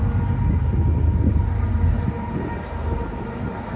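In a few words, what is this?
train horn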